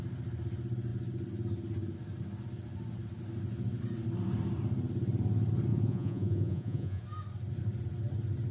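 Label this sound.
vehicle engine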